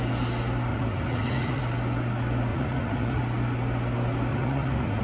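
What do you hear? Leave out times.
Steady low hum with an even faint hiss and no distinct sounds: constant background equipment or room noise while polish is brushed on.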